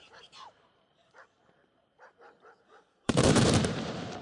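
Aerial firework shell bursting with a sudden loud bang about three seconds in, then a long fading rumble. Before it only a few faint short sounds.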